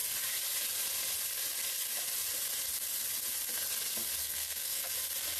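Sliced beef sizzling in hot oil with fried garlic in a pot while it is stir-fried with chopsticks: a steady, dense sizzle.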